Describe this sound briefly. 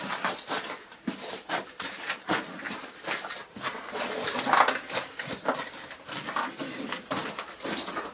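Footsteps crunching on loose gravel, an irregular run of steps.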